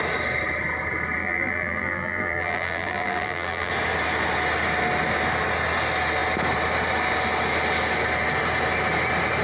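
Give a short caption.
Landini farm tractor running steadily under load as it pulls a disc harrow through ploughed soil.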